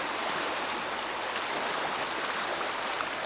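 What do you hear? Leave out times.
River rapids on a whitewater slalom course, rushing steadily.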